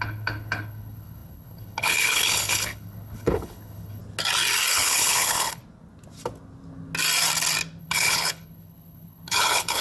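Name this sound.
trowel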